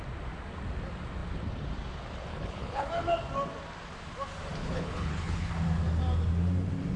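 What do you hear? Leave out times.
City street traffic heard from a moving bicycle: a steady low rumble of passing cars.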